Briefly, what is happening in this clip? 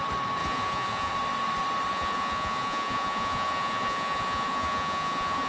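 Paint-stripping heat gun running steadily, a constant rush of air with a steady whine over it, blowing hot air onto a laptop motherboard to reflow the solder under a chip.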